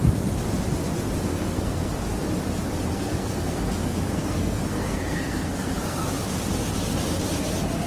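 521-series electric train standing at the platform with a steady hum of its onboard equipment. A whine glides downward about four and a half seconds in, and near the end rising whines begin as the traction motors start the train pulling away.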